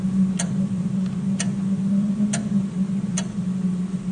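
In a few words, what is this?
clock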